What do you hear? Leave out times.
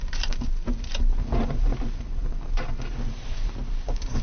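Scattered sharp clicks and light rustling from a handled leafy branch, over a steady high-pitched insect drone.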